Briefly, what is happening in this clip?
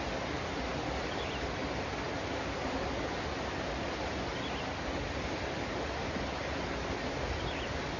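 Shallow rocky stream rushing over boulders and a small cascade: a steady, unbroken rush of water.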